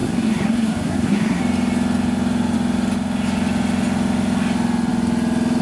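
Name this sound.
bulldozer engine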